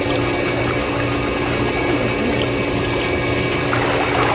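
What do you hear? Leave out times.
Water sloshing and splashing as swimmers paddle through a pool.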